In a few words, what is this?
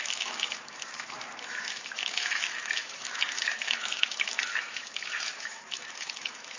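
water tap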